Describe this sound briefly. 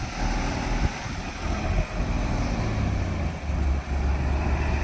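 Heavy diesel truck engine labouring at low revs on a steep climb under load, its revs sagging as the truck loses the hill.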